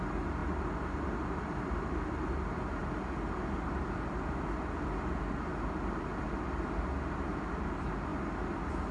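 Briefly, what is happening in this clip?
Steady cabin noise of an airliner at cruise altitude: an even, low rush of engine and airflow that does not change.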